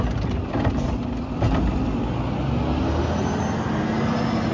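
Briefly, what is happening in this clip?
Mack LR garbage truck working its route.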